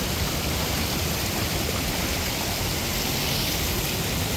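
Steady rush of water flowing over and between the concrete blocks of a weir.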